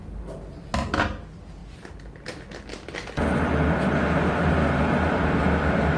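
A few short rustles and clicks of kitchen handling, then, starting abruptly about three seconds in, the steady loud rushing rumble of an electric kettle heating water.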